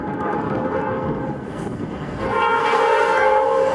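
Norfolk Southern diesel freight locomotive's air horn sounding two long blasts, the second louder as the locomotive draws near, over the noise of the approaching train.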